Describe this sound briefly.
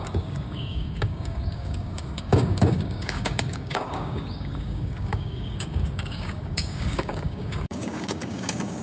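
Sharp slaps of hands patting balls of maize-flour roti dough flat, coming at irregular intervals, a dozen or so in all, over a steady background hiss.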